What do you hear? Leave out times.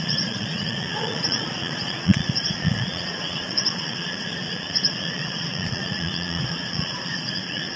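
Steady chorus of insects, several layered high-pitched trills.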